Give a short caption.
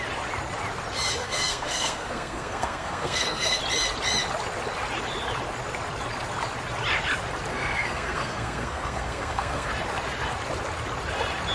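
Running stream water with repeated bird calls.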